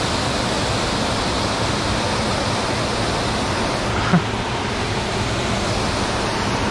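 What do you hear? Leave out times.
Steady rush of fast river current and a small dam spillway pouring into the pool, heard from mid-stream.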